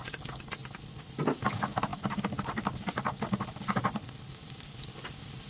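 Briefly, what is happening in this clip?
Utensils clinking and knocking against pans.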